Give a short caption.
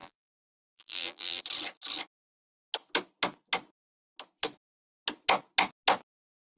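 Small magnetic balls clicking as strips of them are snapped onto a magnet-ball build: sharp single clicks one after another.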